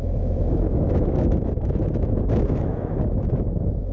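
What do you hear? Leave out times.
Wind buffeting the microphone of a camera on a moving motorcycle, a loud, steady rush. Under it runs the BMW R1250 GS Adventure's boxer-twin engine at road speed.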